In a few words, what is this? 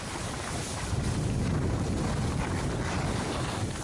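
wind noise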